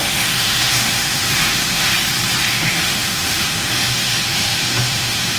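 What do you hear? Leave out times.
Diced onion and mixed bell peppers sizzling as they are sautéed in spiced masala in a nonstick pan, stirred with a wooden spatula.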